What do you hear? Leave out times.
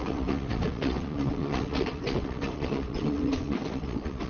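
Passenger train running, heard from inside the carriage: a steady rumble with the clickety-clack of the wheels over rail joints.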